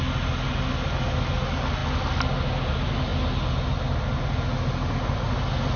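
PESA ATR220 diesel multiple unit running its diesel engines with a steady low hum as it approaches slowly, entering the station after waiting for the signal to clear.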